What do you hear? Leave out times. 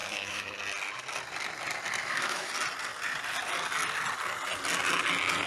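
Tri-ang EM2 OO-gauge model electric locomotive running along the layout's track.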